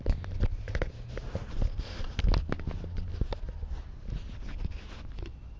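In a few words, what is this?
camera handling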